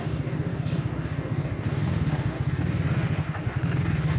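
A small engine running close by, a steady low throb with a fast even pulse.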